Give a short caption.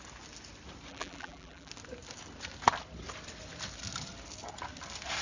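Chickens clucking faintly.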